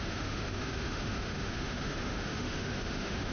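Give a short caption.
Steady rushing of water from the enclosure's fountain or waterfall, an even hiss that does not change.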